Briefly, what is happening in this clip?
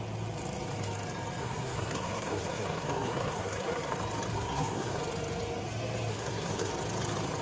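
Rayco RG80 stump grinder running under load as its New River Revolution cutter wheel, its teeth somewhat dull, grinds into an oak stump: a steady engine drone over the noise of chipping wood.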